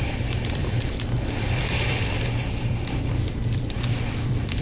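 Soft rubbing and scattered small clicks of hands doing massage work on skin, over a steady low hum.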